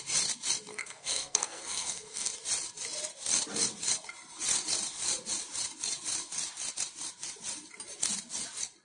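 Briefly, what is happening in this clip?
Fingers rubbing cocoa powder over the buttered inside of a steel cake tin: quick repeated scraping strokes.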